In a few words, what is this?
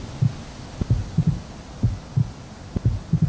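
thumps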